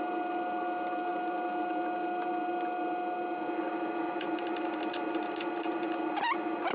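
Cordless drill motor running at a steady pitch while it drives a screw. About four seconds in, clicks set in, and near the end come two loud, short squeaks.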